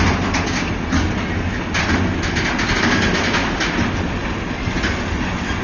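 Freight train of tank wagons rolling past: a steady low rumble with the wheels clicking in repeated clusters over the rails.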